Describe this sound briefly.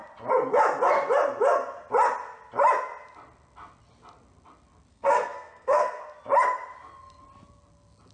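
German Shepherd dog barking repeatedly in quick bouts of sharp barks.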